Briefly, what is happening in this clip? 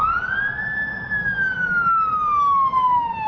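A police siren sounding one wail: its pitch rises quickly.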